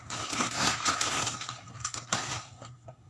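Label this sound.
instant noodles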